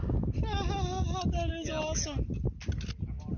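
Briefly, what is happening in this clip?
Fully automatic gunfire from a compact submachine gun, in three bursts.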